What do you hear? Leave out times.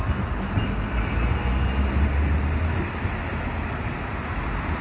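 Vintage electric tram running past close by on street track.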